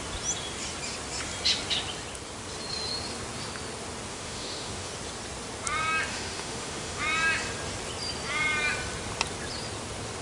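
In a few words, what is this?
raven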